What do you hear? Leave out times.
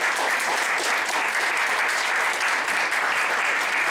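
Audience applauding steadily, a dense run of many overlapping hand claps.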